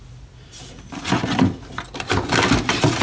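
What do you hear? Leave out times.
Screwdrivers clinking and rattling against each other and the toolbox as they are rummaged out, with knocks as they are set down on a wooden desk; several bursts of clatter with short quiet gaps between.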